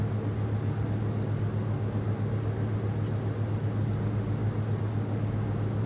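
A steady low electrical hum over background hiss, with faint, soft ticks here and there.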